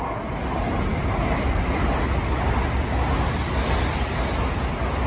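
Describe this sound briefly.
Tokaido Shinkansen Nozomi bullet train passing through the station at speed without stopping.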